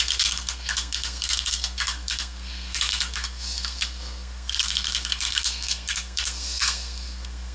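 Typing on a computer keyboard: quick runs of keystrokes with short pauses between them, over a low steady hum.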